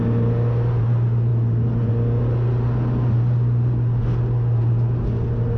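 Car engine droning steadily with road noise, heard inside the cabin while cruising at an even speed.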